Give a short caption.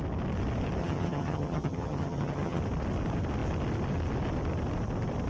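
Air handling unit's blower running, a loud steady rush of air through the yellow pocket filters, buffeting the microphone as it does.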